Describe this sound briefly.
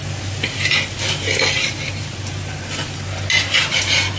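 Steel spatula scraping across an iron tawa as it slides under shallow-fried colocasia patties to lift them off, in two bouts.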